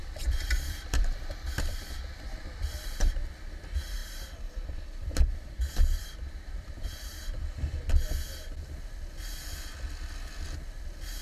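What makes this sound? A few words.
tool on roof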